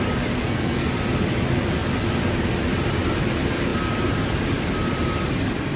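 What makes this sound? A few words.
aircraft cockpit noise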